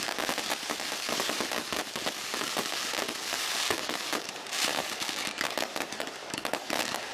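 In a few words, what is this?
fireworks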